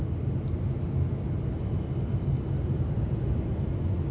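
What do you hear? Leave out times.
Airliner cabin noise: a steady low rumble from the aircraft.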